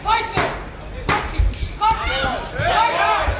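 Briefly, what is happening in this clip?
Men shouting across the cage during a kickboxing exchange.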